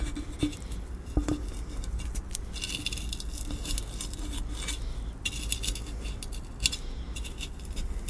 OWI Putting out cigarette
The sound of a cigarette being put out
on a tin can
lungs, ash, cigarette, fire, smoking, smoke, OWI